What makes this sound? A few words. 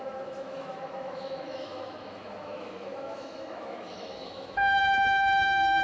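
train horn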